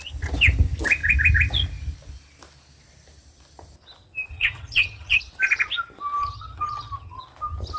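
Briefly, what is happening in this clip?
Small songbirds singing.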